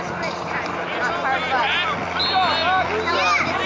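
Overlapping high-pitched voices of spectators and young players shouting and calling out across a lacrosse field, indistinct and continuous, with a brief high steady tone about two and a half seconds in.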